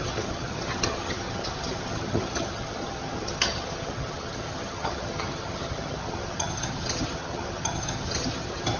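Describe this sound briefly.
Spoon and fork clinking and scraping against a bowl while eating.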